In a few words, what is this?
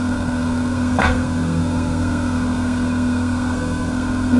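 soap cutter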